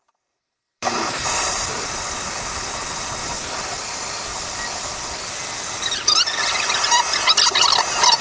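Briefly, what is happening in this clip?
Heat gun running, blowing hot air onto a Delta shower mixing valve's brass body to expand the metal and loosen a cartridge stuck by calcium build-up. A steady rush of air with a wavering high-pitched whistle over it, louder in stretches.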